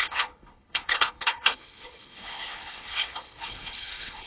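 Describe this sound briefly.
Rectangular steel tubes clatter and knock against each other and the metal cart bed as they are handled.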